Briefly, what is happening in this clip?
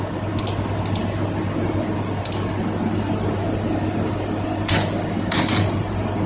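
Computer mouse clicking: about eight short, sharp clicks at irregular intervals, some in quick pairs, over a steady low electrical hum.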